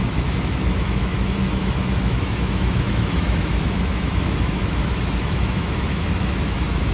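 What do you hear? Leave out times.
Steady low rumble of road traffic, with cars and trucks passing through an intersection.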